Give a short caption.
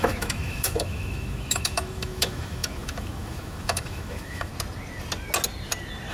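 Metal hand tools (spanners and a socket ratchet) clinking and knocking as they are handled and set down in a car's engine bay.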